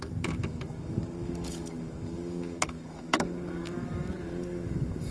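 A boat motor hums steadily, with sharp clicks and knocks from a landing net and fishing gear being handled on the boat's deck while a caught salmon is worked in the net. A bird calls at the very end.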